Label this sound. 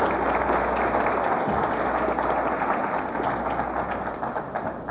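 crowd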